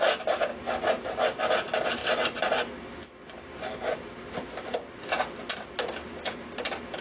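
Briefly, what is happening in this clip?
Hand tool scraping rust off the rusted-out top of a metal electrical box in rapid back-and-forth strokes.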